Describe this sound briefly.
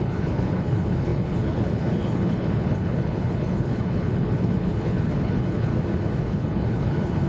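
Steady roar of engine and airflow noise inside the cabin of a Boeing 737-800 airliner on descent, deep and even, with a faint steady hum above it.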